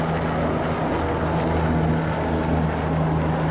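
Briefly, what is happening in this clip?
Bell 429 twin-turbine helicopter flying low overhead just after takeoff: steady rotor and engine noise with a strong low hum.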